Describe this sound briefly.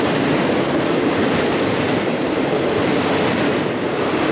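Freight train passing.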